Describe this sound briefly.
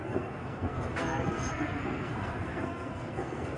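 A carousel turning, with a steady low rumble from its machinery and moving platform.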